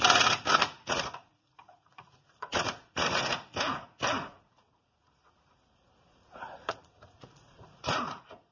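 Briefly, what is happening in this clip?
Rapid mechanical rattling from tool work on the car, in short bursts.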